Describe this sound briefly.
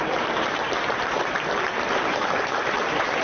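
An audience applauding steadily, many hands clapping at once in a dense, unbroken patter.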